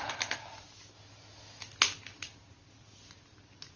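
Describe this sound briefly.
Plastic action-figure parts clicking and scraping as a Hulkbuster build-a-figure's pieces are handled and fitted together.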